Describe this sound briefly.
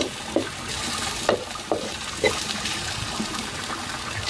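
Onions and garlic frying and sizzling in a hot wok.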